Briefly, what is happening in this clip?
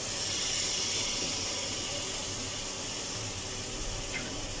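Caramel and sugar syrup boiling hard in an aluminium saucepan, a steady bubbling hiss, just after the syrup was ladled in to thin the caramel.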